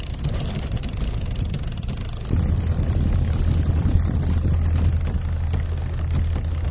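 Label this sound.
diesel engine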